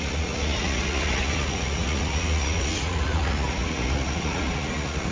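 Bus engine running on the road, a steady rumble, with a brief hiss about two and a half seconds in.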